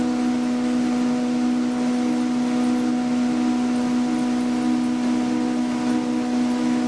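Corrugator line running, kraft paper webs feeding over its steel rollers: a steady, unchanging machine drone with a strong low hum over a wash of noise.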